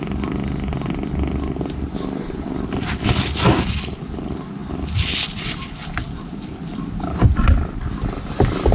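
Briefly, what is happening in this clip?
A young kitten purring steadily while a finger strokes its chin. A few sharp clicks cut through.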